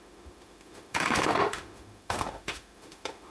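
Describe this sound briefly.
Desk handling noises: a stamp block and ink pad put aside and small pieces of cardstock slid across the work mat. It comes in a few short bursts of rustling and clacking.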